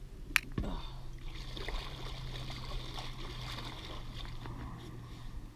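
A hand swishing and splashing in the sea water beside a kayak, rinsing off, after a single sharp click about half a second in.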